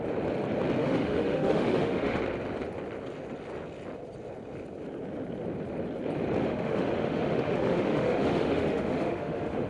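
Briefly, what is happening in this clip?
Mountain bike riding fast down a loose dirt and gravel track: a steady rush of wind on the bike-mounted microphone mixed with the crunch of knobby tyres and rattle of the bike, swelling and easing several times with speed.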